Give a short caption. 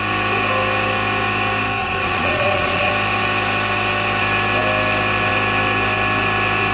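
Small airbrush compressor running with a steady motor hum.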